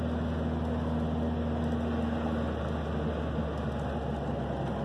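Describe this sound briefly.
Vehicle engine running steadily under way, heard from inside the cabin over road noise.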